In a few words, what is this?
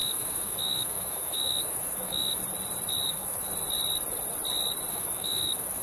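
cricket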